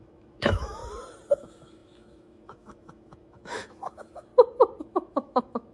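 A short, loud cry with a wavering pitch about half a second in, then a person laughing in quick short bursts, about four a second, from about three and a half seconds in.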